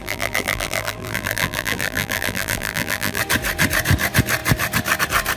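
A spoon scraping quickly and rhythmically against a metal bowl, about eight strokes a second, as a dipping sauce is stirred.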